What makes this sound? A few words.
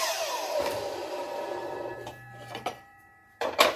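miter saw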